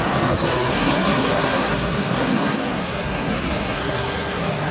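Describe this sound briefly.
Jet engines of a SriLankan Airlines Airbus A320-family airliner landing. The engine noise swells as it flies past on final approach, grows loudest with a faint steady whine around touchdown, and surges again as the jet slows on the runway.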